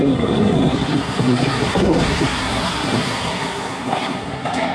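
A VAL rubber-tyred automatic metro train running past on its guideway, with heavy wind buffeting on the microphone. The noise comes in suddenly and slowly fades.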